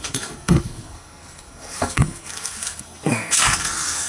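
A few sharp knocks as metal motorcycle exhaust parts are handled on a workbench, then a scraping, rubbing noise near the end.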